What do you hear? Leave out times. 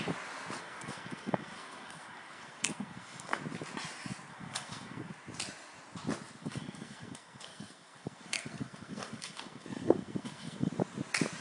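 A person doing repeated burpees on foam floor mats: irregular taps and dull thuds as hands and feet land and push off.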